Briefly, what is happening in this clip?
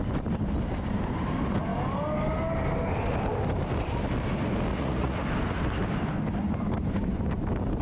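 Expedition Everest roller coaster train running along its track, a steady rumble with wind buffeting the microphone.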